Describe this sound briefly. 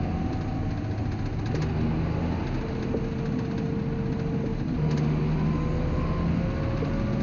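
John Deere tractor's diesel engine running under way, with the steady drone of the cab around it; its pitch rises and falls a few times as the engine speed changes.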